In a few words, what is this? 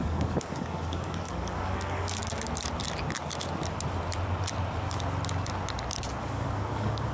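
wind noise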